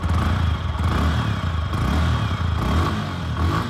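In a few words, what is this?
motorcycle engine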